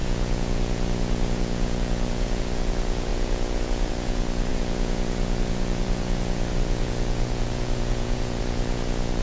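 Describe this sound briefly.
Steady electrical hum and buzz under a constant hiss, with no other sound.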